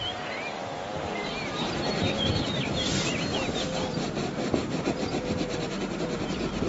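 Pencil scratching on sketchbook paper in short, even strokes, with small birds chirping in the background.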